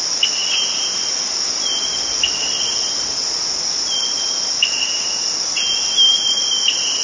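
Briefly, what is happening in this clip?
A steady, high-pitched drone of insects.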